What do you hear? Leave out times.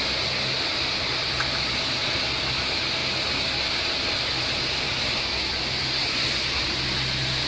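Steady din of sawmill line machinery running: a continuous high hiss over a low hum, with no breaks.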